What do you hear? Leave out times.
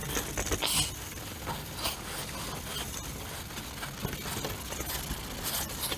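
Abrasive cloth scrubbing the inside of a copper gutter in rapid back-and-forth strokes, cleaning the metal bright at the seam before it is soldered.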